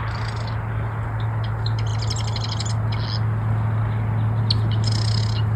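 A flock of American wigeon calling: bursts of short, high whistles and chatter, thickest about one and a half seconds in and again near the end, over a steady low hum.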